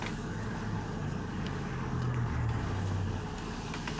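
Steady low vehicle rumble heard from inside a car cabin, swelling briefly a little past the middle.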